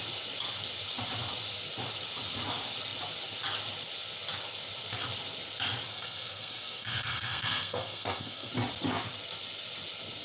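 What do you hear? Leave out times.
Food sizzling steadily in a pot on the stove while a metal utensil stirs and scrapes, with scattered clinks and knocks of metal against the steel pots.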